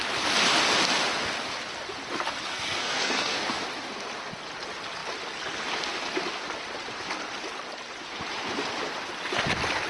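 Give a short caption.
Wind-driven lake waves washing against the shore, with wind buffeting the microphone.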